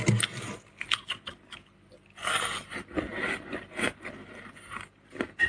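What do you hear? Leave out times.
A spoon scraping and scooping into thick, icy freezer frost.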